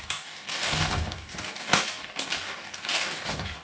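Irregular clicks, knocks and scrapes of cooking utensils and containers being handled over a pot of sauce on the hob, with a sharper knock about a third of a second in and another near two seconds.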